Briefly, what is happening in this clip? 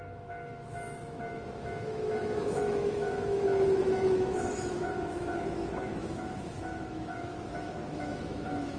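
Japanese level-crossing warning bell ringing steadily in a repeating pulse while electric trains cross. A white Yamatoji Rapid train rumbles through with a whine that falls in pitch.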